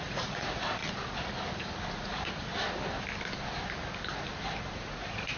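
Several cats crunching dry kibble: irregular sharp crunches and clicks, a few louder ones about two seconds in and again near the end.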